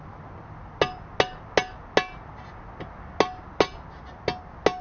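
Mallet tapping a steel bearing driver to seat a new differential bearing race into a Ford Fiesta ST transmission case: about ten sharp taps, each with a short metallic ring. They come as a run of four starting about half a second in, then a brief pause, then six more.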